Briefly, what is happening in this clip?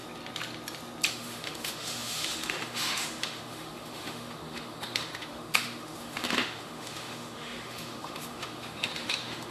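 Close-miked eating of a seafood boil: chewing and mouth sounds, with scattered short crackles and smacks as the seafood is picked apart by hand.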